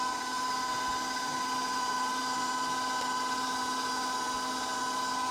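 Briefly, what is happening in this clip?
Electric stand mixer running as it creams butter and sugar. It starts at a low speed with a brief rhythmic pulsing.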